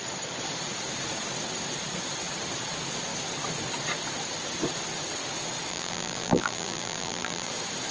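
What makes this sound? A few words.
power drill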